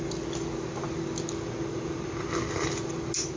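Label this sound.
background hum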